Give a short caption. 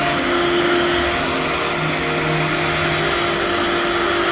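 Hot-air gun running steadily, its fan blowing hot air over a phone's back glass to soften the adhesive.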